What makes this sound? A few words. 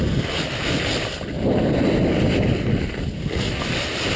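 skis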